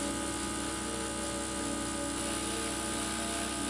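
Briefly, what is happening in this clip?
Airbrush compressor running steadily, with the hiss of air and paint spraying from the airbrush.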